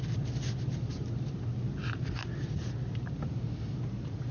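Stack of trading cards handled by gloved hands: soft rustling and light clicks of the cards being shuffled and set down, mostly in the first half, over a steady low hum.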